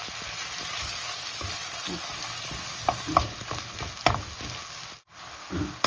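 Minced pork frying in hot oil in a non-stick frying pan, a steady sizzle with a metal spoon stirring and clicking against the pan several times. The sound cuts out for a moment a little past halfway, then the sizzle and stirring carry on.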